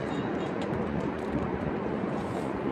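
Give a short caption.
Steady outdoor background rush with no clear single source.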